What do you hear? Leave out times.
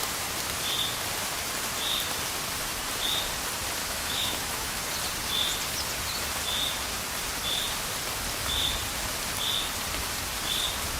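Steady gentle rain.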